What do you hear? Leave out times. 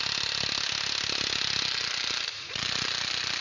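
Ryobi 12V cordless impact driver running with its hammer mechanism impacting rapidly against a bit held by hand. It goes in three spells.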